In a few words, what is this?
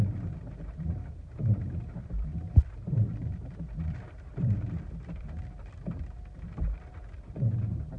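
windshield wiper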